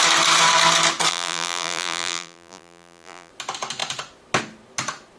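NEMA 17 stepper motors humming with a few steady tones as they turn the PLA vanes of a 3D-printed mechanical seven-segment display, with a busy rattle from the mechanism, stopping about two seconds in. Then computer keyboard keys click in short runs as the next digits are typed.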